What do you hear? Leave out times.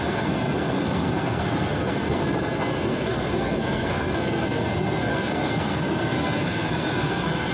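Freight train of covered hopper wagons rolling past close by: a steady rumble of steel wheels on the rails, with a clickety-clack over the rail joints.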